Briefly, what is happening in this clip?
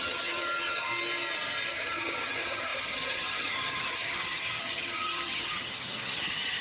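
Angle grinder's abrasive disc cutting into 3 mm steel plate: a steady, loud, harsh whine of the disc biting the metal.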